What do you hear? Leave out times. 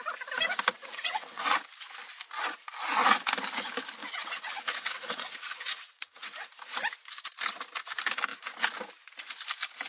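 Utility knife cutting through a corrugated cardboard box, with irregular scratching, crackling and rustling as the cardboard is sliced and pulled apart.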